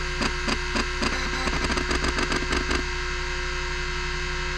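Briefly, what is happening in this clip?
Miniscribe 3425 20 MB MFM hard drive in use: its stepper-motor head actuator clatters in rapid clicks as the heads seek, over the loud steady hum and whine of the spindle.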